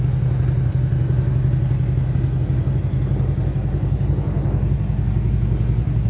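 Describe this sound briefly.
Harley-Davidson Street Glide CVO's V-twin engine idling steadily.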